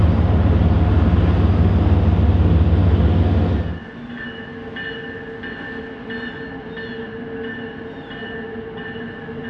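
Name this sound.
train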